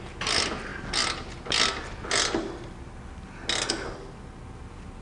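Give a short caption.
Socket ratchet worked in short strokes on a sway-bar mounting-block bolt. A few light clicks come first.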